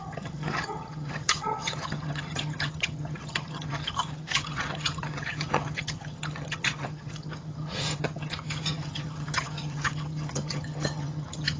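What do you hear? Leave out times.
Close-miked eating of crispy fried pork belly and rice: many sharp crunches and mouth clicks from biting and chewing, over a steady low hum.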